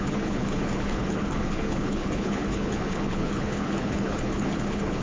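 Elgin pocket watch movement ticking steadily, about five ticks a second, its balance running on freshly oiled pivots after a barrel repair. The ticking is faint and weak: "not ticking greatly, but it is ticking."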